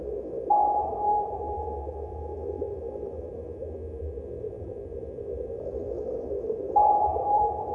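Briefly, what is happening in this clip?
Dark ambient sound-design drone: a hissing, droning bed that grows steadily louder.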